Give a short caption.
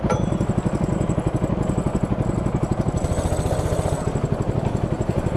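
Go-kart's small engine running just behind the driver's seat with a fast, even putter, as the kart moves off.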